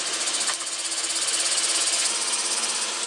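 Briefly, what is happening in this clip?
Japanese hand chisel paring softwood by hand, a string of short scraping, slicing cuts as shavings break away, over a steady background hum.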